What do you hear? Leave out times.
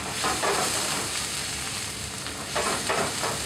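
Sea bream, onion and cherry tomatoes sizzling in a hot non-stick wok just deglazed with white wine, as the liquid cooks off.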